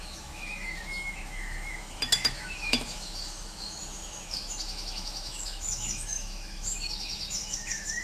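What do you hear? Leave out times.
Songbirds singing: a busy mix of short chirps and fast high trills.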